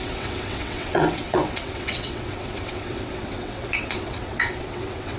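A batter fritter with chopped goat fat frying in hot oil on low heat: a steady sizzle, with a few short sharp clicks about half a second in and again around three and a half seconds in.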